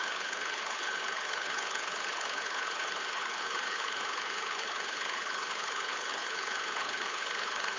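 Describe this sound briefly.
Steady mechanical whirring and hiss with a constant high whine, unchanging in level throughout; no sound of the game itself.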